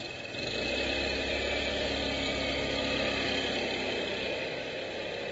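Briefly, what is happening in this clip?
A 150cc Ruckus-style scooter's engine pulling away.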